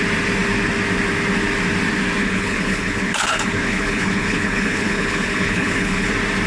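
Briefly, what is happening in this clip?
Kitchen clatter: a few ringing clinks of a utensil against a cooking pot and ceramic dishes.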